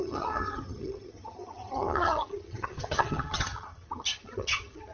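A flock of brown laying hens sick with infectious laryngotracheitis, calling and clucking in several short calls, with a few short, sharp noises in the second half.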